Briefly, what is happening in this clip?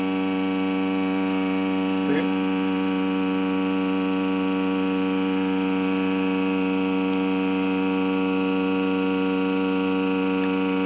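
Countertop vacuum sealer's pump motor running with a loud, steady hum as it draws the air out of a bag.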